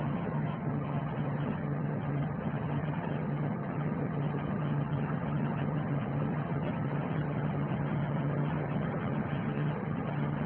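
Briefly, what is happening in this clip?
River in full flood pouring over a dam spillway: a loud, steady rushing roar of turbulent muddy water that never lets up.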